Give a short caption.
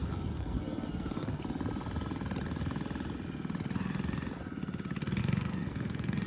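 An engine running steadily with an even, fast pulse.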